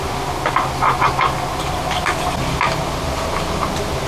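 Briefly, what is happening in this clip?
Scattered light clicks and taps, about eight spread irregularly, as the engine and plastic housing parts of an Echo PB-265L backpack leaf blower are handled and fitted together, over a faint steady low hum.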